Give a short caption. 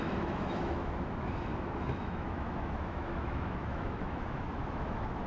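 Steady running noise of a vehicle in motion.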